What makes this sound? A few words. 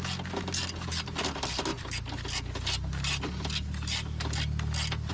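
ratchet wrench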